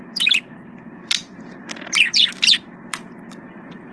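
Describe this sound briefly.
Male budgerigar's courtship chatter at its reflection in a mirror: short bursts of chirps and warbling, with sharp clicks in between.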